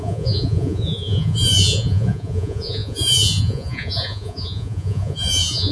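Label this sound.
bird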